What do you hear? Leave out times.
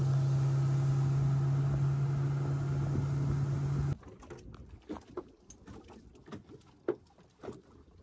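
A boat's outboard motor: a low rumble at slow harbor speed.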